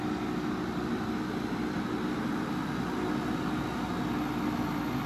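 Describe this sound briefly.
Backhoe loader's diesel engine running steadily under load as the machine pushes its lowered front bucket across bare soil, scraping and levelling it.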